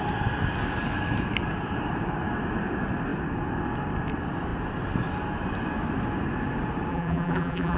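Twin-engine jet airliner's engines at takeoff power as it starts its takeoff roll, heard from a distance: a steady low rumble.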